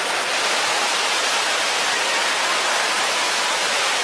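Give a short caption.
Whirlpool waterfall: a column of water pouring from an overhead bowl and splashing into a pool below, a steady, even rushing hiss.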